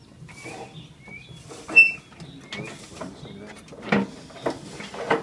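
Metal parts of a harvester attachment being handled and fitted: scattered clicks and knocks, a sharp ringing metal clink about two seconds in, and a few heavier knocks near the end.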